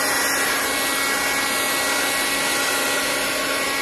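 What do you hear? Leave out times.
Small handheld craft heat gun running steadily over freshly poured epoxy resin to pop bubbles.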